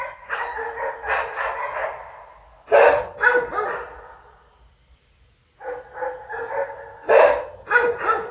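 Dog barking and baying in two bouts with a short quiet pause between them: drawn-out calls with a few sharp, louder barks in each bout.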